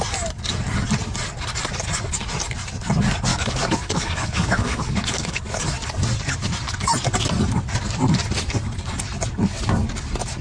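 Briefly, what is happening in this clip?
A litter of puppies suckling from their mother, with wet smacking and clicking sounds and a few short whimpers and grunts as they jostle for the teats.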